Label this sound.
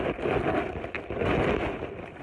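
hay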